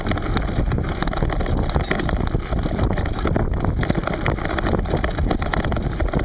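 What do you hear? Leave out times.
Steady rushing of wind on the microphone, mixed with the rumble and rattle of mountain bikes rolling over a loose rocky trail.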